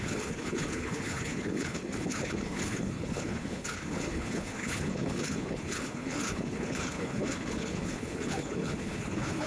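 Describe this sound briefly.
Passenger coach of the Thai ordinary train 211 running along the line, heard from its open doorway: a steady rumble of wheels on rail with scattered clicks and clacks.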